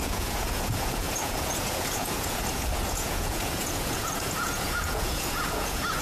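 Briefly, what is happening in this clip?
Hoofbeats of a horse moving at a jog or lope over soft arena dirt, dull and irregular.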